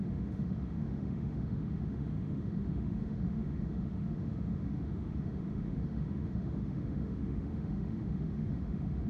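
A tram pulling away from a stop makes a steady low rumble, which cuts off suddenly near the end.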